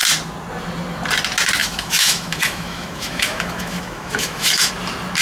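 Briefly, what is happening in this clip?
Hard plastic clicks and clacks, a dozen or so irregular knocks, as an airsoft pistol magwell is handled and pushed against a pistol grip to test the fit.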